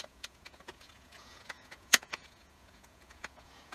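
Hands taking the cardboard J-card off a 4K steelbook: light rustling and scattered small clicks and taps against the case, with one sharper click about two seconds in.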